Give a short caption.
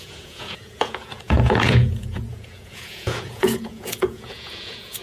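A jigsaw mounted under a Perspex plate being handled on a wooden workbench.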